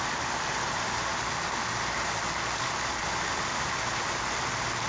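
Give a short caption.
Steady, even rush of water splashing along a pond's shoreline.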